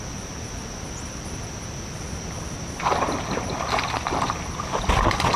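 A steady high insect trill; a little over two and a half seconds in, irregular knocking and rustling start, with a low thump about two seconds later, as a bass that has just struck is fought in from the deck of a bass boat.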